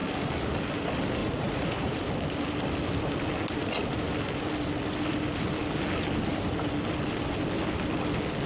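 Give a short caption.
Steady rush of riding noise from a bicycle on the move, wind and tyres picked up by a chest-mounted action camera.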